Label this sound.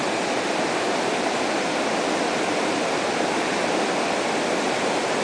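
waterfall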